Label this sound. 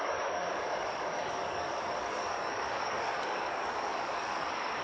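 jet engine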